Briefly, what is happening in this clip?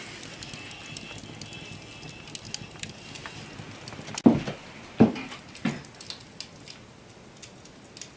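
Scattered clanks and clinks of a cast-iron Dutch oven and a metal pie tin being handled, with a wood fire crackling in the hearth.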